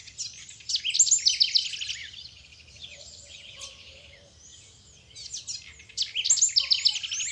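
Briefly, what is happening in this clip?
Songbirds singing at a backyard feeder.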